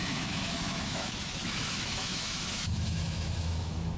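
Steaks sizzling on a hot grill over flaring flames, a steady loud hiss, as tongs turn them. About three seconds in the sizzle stops and a steady low hum remains.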